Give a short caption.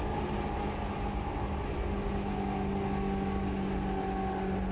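Seibu 2000 series electric train heard from inside the car: motor and gear whine with rail rumble, the whine falling steadily in pitch as the train slows.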